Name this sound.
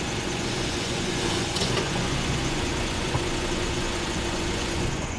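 car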